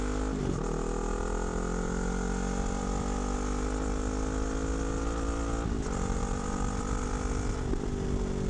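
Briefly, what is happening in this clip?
2017 Yamaha R3's parallel-twin engine through an Akrapovic slip-on exhaust, with the catalytic converter still fitted.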